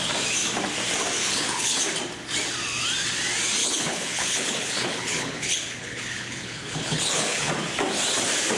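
Radio-controlled monster trucks racing across a concrete floor, their electric motors whining up and down in pitch with the throttle, with a few knocks as the trucks hit and land off the ramps.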